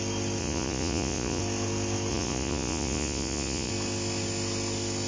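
A steady low electrical hum with overtones, unchanging throughout.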